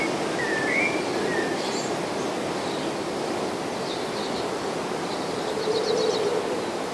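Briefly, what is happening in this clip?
Outdoor ambience.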